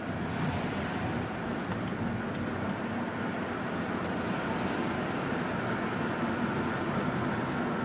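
Engine and tyre noise of a car driving, heard from inside the cabin, steady and getting a little louder about half a second in as it picks up speed.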